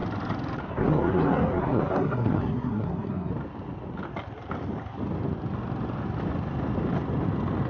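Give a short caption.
Wind buffeting the microphone: a loud, uneven rumbling noise that rises and falls.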